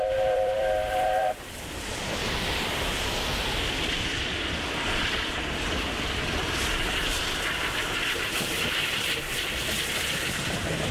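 Class 26 'Red Devil' steam locomotive sounding its multi-note chime whistle, which stops abruptly about one and a half seconds in. It is followed by the locomotive running past with steady steam hiss and the rumble and clatter of its wheels on the rails.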